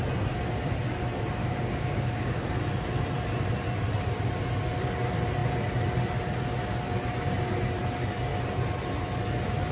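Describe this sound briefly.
Steady low mechanical hum with an even hiss and a faint steady whine above it, the constant drone of running machinery.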